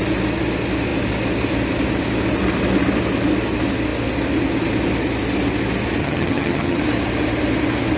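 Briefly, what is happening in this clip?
60 hp Swaraj 963FE tractor engine and its mounted Swaraj Balkar B-525 combine harvester running steadily while the unloading auger discharges threshed paddy grain.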